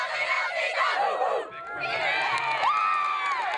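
Women's lacrosse players cheering and shouting together in a group, many high-pitched voices overlapping, dipping briefly about halfway through. Sharp claps come through in the second half.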